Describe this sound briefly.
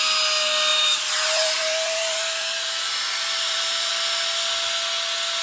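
Electric trim router running with a steady high whine while pine battens are edge-routed.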